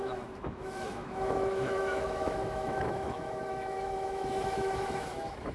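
Train horn sounding one long, steady blast that stops near the end, heard over the low rumble of the moving car the recording is made from.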